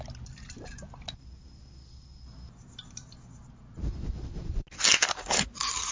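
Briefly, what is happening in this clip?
ASMR-style crunching and chewing mouth sounds close to the microphone.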